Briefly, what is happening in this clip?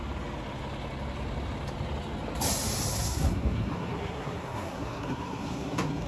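Fire engine running close by.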